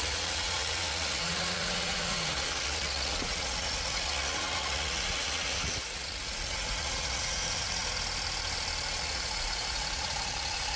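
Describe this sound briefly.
Mercedes-Benz ML W164 SUV driving, heard from inside its front wheel well: steady road and tyre noise with a low rumble that swells and fades.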